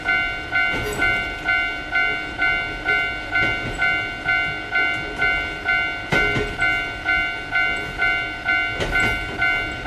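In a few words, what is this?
railroad crossing bell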